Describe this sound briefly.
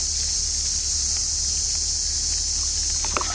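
Outdoor field ambience: a steady high-pitched hiss over a low rumble.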